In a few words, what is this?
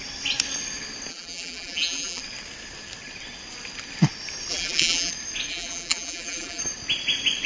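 wood chopping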